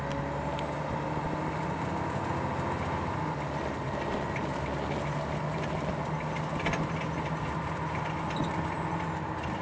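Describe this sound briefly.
Detroit Diesel Series 60 diesel engine of an MCI D4000 coach running under way, heard from the rear seats inside the cabin. Several sharp knocks or rattles come through over the engine.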